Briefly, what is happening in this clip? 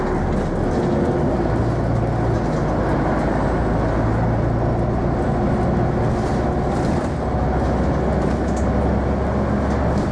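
Interior noise of a Scania N94UB Omnidekka double-decker bus under way: its diesel engine and road noise run loud and steady, with rattles from the cabin fittings.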